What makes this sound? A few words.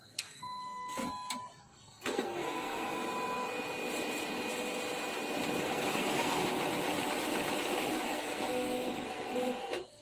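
ATM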